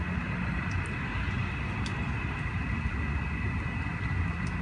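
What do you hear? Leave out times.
Steady outdoor background: an even hiss over a low rumble.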